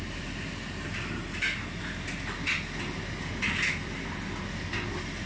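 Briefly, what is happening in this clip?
Hotpoint Aquarius TCL770G condenser tumble dryer running its cool-tumble stage: the drum turns with a steady low hum and rumble, and irregular light clicks come through it.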